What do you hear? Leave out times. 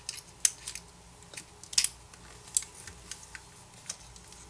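Irregular small clicks, taps and short scrapes of a metal pry tool working against a smartphone's circuit board and frame as the bottom board is pried up and lifted out, with a few brief scraping bursts standing out among the clicks.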